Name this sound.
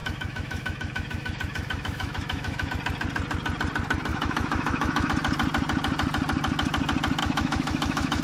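tractor engine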